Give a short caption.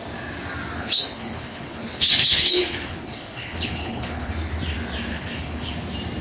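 House sparrows chirping.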